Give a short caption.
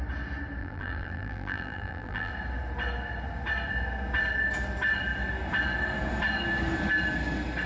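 A Caltrain train passing close by, its wheels and cars rumbling and clattering over the rails.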